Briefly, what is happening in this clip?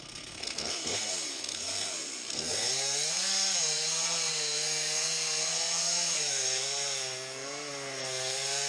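Stihl MS 362 two-stroke chainsaw revving up and cutting through a standing tree's trunk at full throttle.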